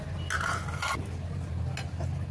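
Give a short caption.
Steel ladle clinking against a steel mixing bowl as batter is stirred: a few sharp clinks.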